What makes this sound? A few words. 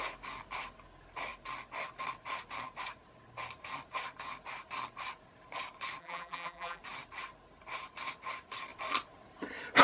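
rubbing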